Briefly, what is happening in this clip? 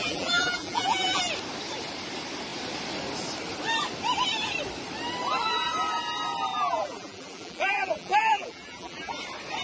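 Floodwater rushing and churning over a low-head dam, a steady roar of water throughout.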